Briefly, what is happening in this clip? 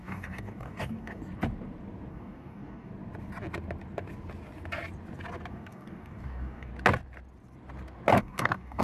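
Scattered plastic clicks, taps and rattles from hands handling the steering-column parts around the clock spring (airbag spiral cable), over a steady low hum.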